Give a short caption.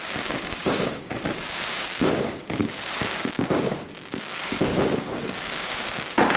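Two 'Party in a Box' fireworks firing together: a dense, steady run of bangs and crackling star bursts.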